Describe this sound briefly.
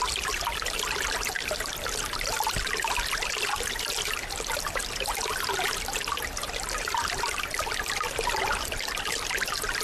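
Shallow canal water trickling and splashing steadily around a woven bamboo fish trap, with small splashes from hands working in the mud and water.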